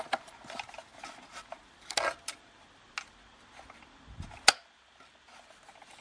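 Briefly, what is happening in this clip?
Irregular small plastic clicks, taps and rubbing as a replacement line spool is handled and fitted into a string trimmer's plastic head.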